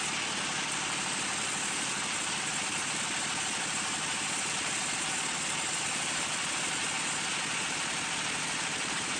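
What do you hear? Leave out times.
Band sawmill blade cutting lengthwise through a large teak log, a loud, steady whirring of blade and machinery without pause.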